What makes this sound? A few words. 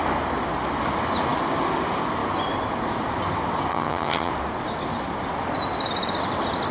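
vehicle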